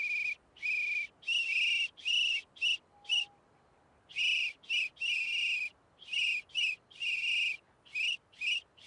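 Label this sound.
whistle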